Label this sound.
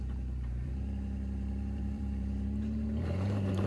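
jeep engine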